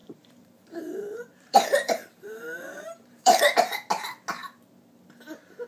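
A young child's coughing fit from whooping cough (pertussis): two bursts of rapid, harsh coughs, about two seconds in and again at three and a half seconds, with a rising pitched sound before and between the bursts.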